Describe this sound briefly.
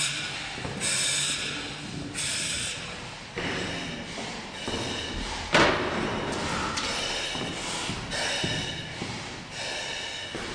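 Firefighter breathing hard through a breathing-apparatus face mask.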